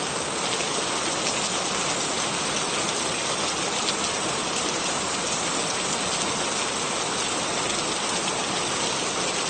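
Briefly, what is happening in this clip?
Heavy rain falling steadily: a dense, even hiss with faint ticks of single drops scattered through it.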